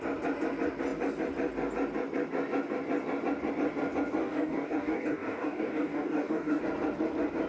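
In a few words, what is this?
model train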